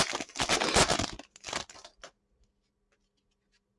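Foil wrapper of a Topps Chrome baseball card pack crinkling and tearing as it is opened, lasting about two seconds, followed by a few faint clicks.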